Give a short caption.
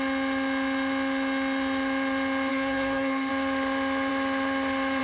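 Electric motor and propeller of a Hawk Sky RC plane whining steadily, heard from a camera on board the plane.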